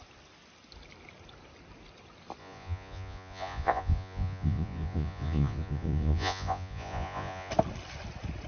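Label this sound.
stream water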